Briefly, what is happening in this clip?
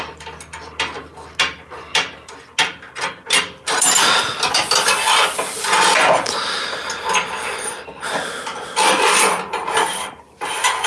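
A steel bar being slid in and out of welded steel sleeves by hand, metal scraping on metal in rasps. Irregular clinks and knocks come from the parts being handled.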